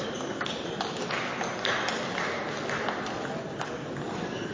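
Table tennis balls clicking irregularly off tables and bats, with a steady murmur of voices underneath.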